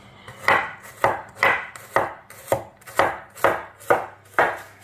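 Chef's knife slicing garlic cloves on a wooden cutting board: about nine sharp knocks of the blade against the board, roughly two a second.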